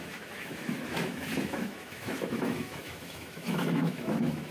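A person's voice in several short vocal bursts, loudest about four seconds in.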